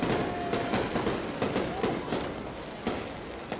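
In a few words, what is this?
fireworks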